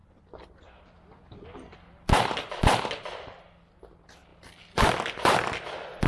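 Handgun shots: a pair about half a second apart, then about two seconds later three more in quick succession, each crack followed by a short echo.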